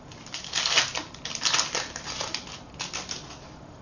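Hockey trading cards being shuffled and flicked through by hand: a quick, irregular run of light clicks and rustles, loudest about one to two seconds in.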